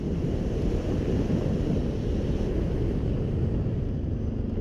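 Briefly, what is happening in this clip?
Polaris Sportsman 570 ATV's single-cylinder engine, fitted with an EPI clutch kit, running under load while riding, its pitch rising and falling again and again as the throttle is opened and eased off, over steady wind noise.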